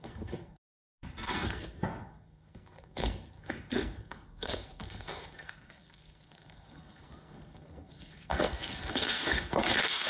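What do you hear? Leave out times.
Slime being stretched, squeezed and kneaded by hand, with wet squelches and irregular clusters of sharp crackles and pops.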